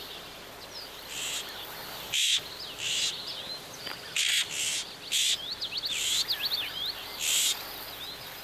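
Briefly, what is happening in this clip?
Florida scrub-jays giving harsh, repeated scolding alarm calls while mobbing an indigo snake near their nest.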